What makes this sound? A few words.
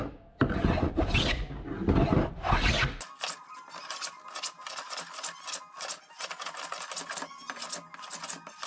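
hand plane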